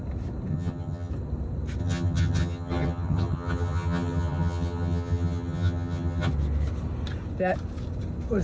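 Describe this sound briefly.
Dishes being cleaned by hand.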